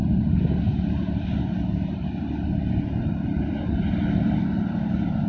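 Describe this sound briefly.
Steady low drone of marine diesel engines from a container ship and a pilot boat passing close by, holding several deep hum tones.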